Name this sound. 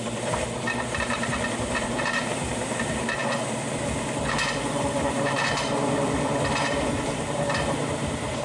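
metal lathe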